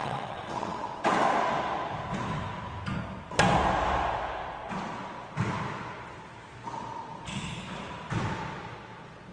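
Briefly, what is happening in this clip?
A racquetball rally.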